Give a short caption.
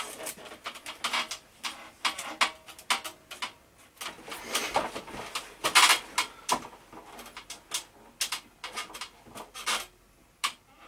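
Handling noises from fitting a wooden board against a wall.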